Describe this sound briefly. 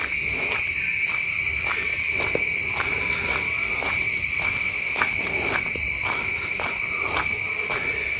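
Insects droning steadily at a few high pitches, unbroken throughout. Faint footsteps of someone walking beneath it.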